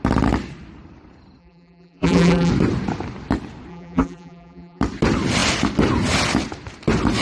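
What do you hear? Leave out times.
92-shot firework cake firing.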